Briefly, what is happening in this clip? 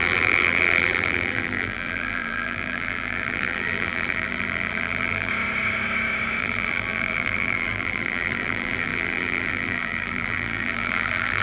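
Off-road vehicle engine running along a trail.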